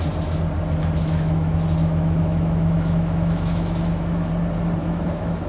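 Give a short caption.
Scania DC9 nine-litre six-cylinder diesel engine of a Scania K94UB bus running under way, heard on board, with scattered rattles.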